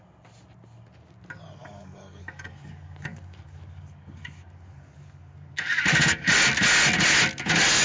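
Cordless impact driver with a long socket extension driving a self-tapping screw into the mower deck to fasten the new blade motor, run in three loud rapid hammering bursts near the end.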